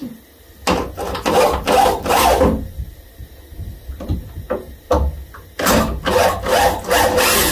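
Cordless drill backing screws out of a deer antler skull cap mounted on a foam form: the drill grinds the screws out in two long spells, about half a second in and again around five and a half seconds in, with small clicks and rattles between them.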